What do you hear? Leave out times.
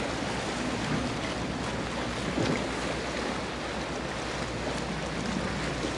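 Wind blowing across the microphone over the wash of small waves: a steady rushing noise that swells in several gusts.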